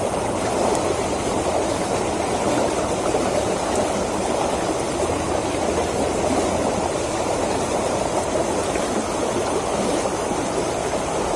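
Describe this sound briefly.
Fast-flowing water rushing steadily down a small irrigation ditch.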